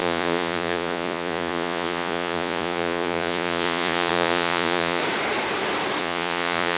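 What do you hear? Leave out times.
Surf washing on a rocky beach, a steady noise of breaking waves.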